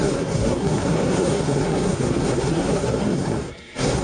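Hot-air balloon's propane burner firing: a loud, steady roar that cuts out for a moment near the end, then fires again.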